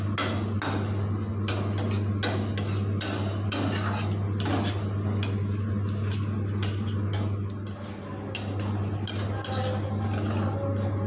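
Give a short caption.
Metal spatula scraping and clicking against a metal kadai as a frying onion-tomato masala is stirred.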